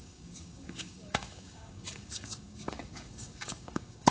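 Tennis rally on a hard court: scattered ball bounces and racket strikes, with shuffling footsteps between them. The loudest, a sharp crack of a close racket hitting the ball, comes near the end.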